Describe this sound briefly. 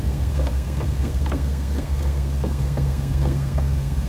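Scattered light clicks and taps, irregular and about a dozen in all, as hands fit a replacement ignition switch into a van's steering column, over a steady low hum.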